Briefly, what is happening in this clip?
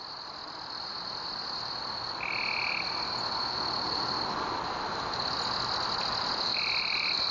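Night-time frog and insect chorus fading in: a steady high trill throughout over a wash of background noise.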